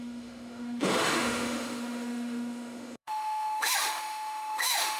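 Countertop blender motor switched on at its low speed about a second in, running as it blends mango and milk into a shake. After a cut, it runs in three short pulses, each spinning up and back down.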